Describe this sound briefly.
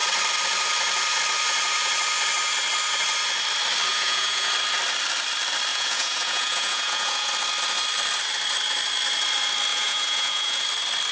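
Makita XGT PB002G 40V brushless portable bandsaw running at top speed, its used blade cutting through a metal reciprocating-saw shoe with a steady whine over a grinding rasp.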